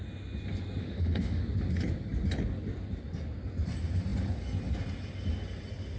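Tram rolling over rail joints and points, its wheels giving a few sharp clacks between about one and two and a half seconds in, over a steady low hum.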